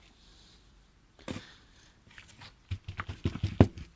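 Hands pressing and patting loose potting soil in a plastic plant pot: soft rustles and scattered knocks, coming thicker about three seconds in, with one sharper knock near the end.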